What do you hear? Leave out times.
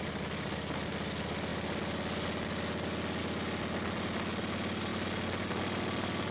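A car's engine running steadily and its tyres rolling over an unpaved gravel road, heard from inside the car: a low drone under a constant rushing noise.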